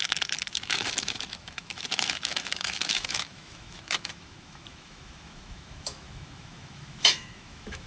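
Clear plastic parts bag crinkling as it is handled and opened for about three and a half seconds, followed by a few separate sharp clicks and taps, the loudest near the end.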